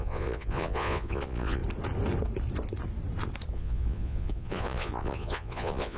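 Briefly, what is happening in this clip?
Close-miked chewing and biting of an octopus tentacle: wet mouth sounds with many short clicks in quick, uneven succession.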